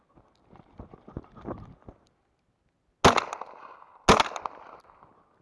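Two shotgun shots about a second apart, each a sharp loud blast followed by a short ring-out.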